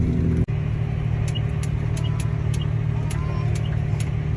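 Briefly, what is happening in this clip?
Farm tractor engine droning steadily, heard from inside the cab while towing a grain cart.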